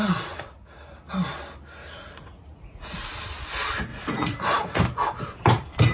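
A man straining through the last reps of preacher curls taken to failure: two short grunts, a long forceful exhale, a run of short sharp gasps, then a loud drawn-out groan near the end.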